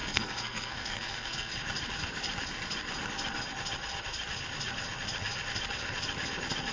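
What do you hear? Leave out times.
Model train running steadily along the track, heard from a camera wagon riding on it: a constant rattle of small wheels on the rails with a steady whine, from the wagon being pushed by a model Pannier tank locomotive.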